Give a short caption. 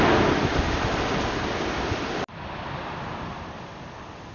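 Anak Krakatau erupting close by.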